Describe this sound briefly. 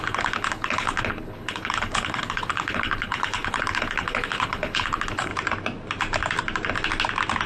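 Continuous fast typing on a Royal Kludge RKG68 mechanical keyboard fitted with Gateron Milky Yellow linear switches: a dense run of keystrokes, broken by a handful of brief pauses.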